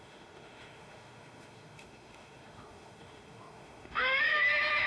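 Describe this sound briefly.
A horse's neigh.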